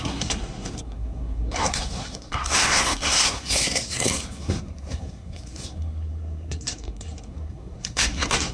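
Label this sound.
packaging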